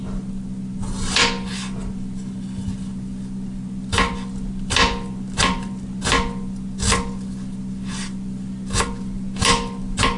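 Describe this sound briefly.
Chef's knife slicing strawberries and knocking against a bamboo cutting board.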